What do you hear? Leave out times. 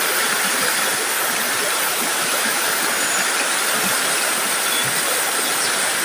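Steady rush of a stream flowing over rocks, an even, unbroken sound of running water.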